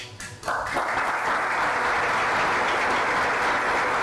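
Audience applause: a few scattered claps at first, then about a second in the whole crowd joins in and the clapping holds steady and loud.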